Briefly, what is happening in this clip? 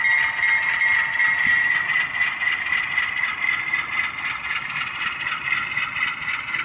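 HO-scale model freight train of covered hoppers rolling along the track, its wheels making a fine, rapid metallic rattle and clatter.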